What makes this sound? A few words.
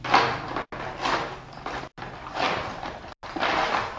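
pencil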